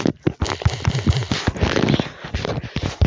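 Fingers tapping on a phone's touchscreen keyboard close to the microphone: a run of quick, irregular clicks mixed with rustly handling noise.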